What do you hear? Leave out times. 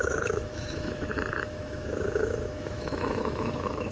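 Domestic cat purring close to the microphone, fairly loud.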